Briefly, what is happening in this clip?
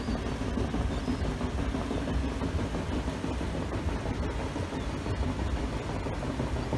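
The paddle steamer Waverley passing close by: a steady low rumble of its engine and paddle wheels churning the water.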